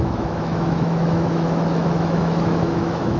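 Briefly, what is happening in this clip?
A steady low mechanical hum, two held tones, over a constant rushing outdoor noise.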